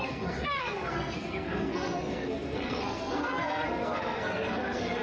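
Excited children's voices shouting and chattering, with two shrill, high-pitched squeals that fall in pitch, one right at the start and one about half a second in.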